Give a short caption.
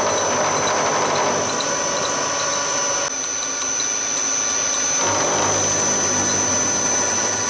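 Hafco HM 54GV milling machine running, its spindle and motor giving a steady high whine as an end mill cuts aluminium.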